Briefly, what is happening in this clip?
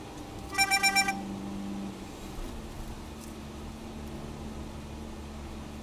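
Car engine and road noise heard inside the cabin as the vehicle accelerates, its pitch rising and dropping back with each gear change.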